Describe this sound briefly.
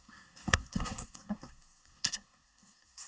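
Irregular knocks, clicks and rustles of handling.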